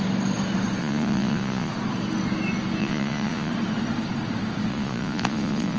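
Steady low mechanical hum with a faint background hiss, and a single faint click about five and a half seconds in.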